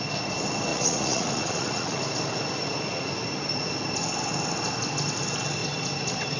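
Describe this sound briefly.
Outdoor insect chorus: two steady high-pitched tones.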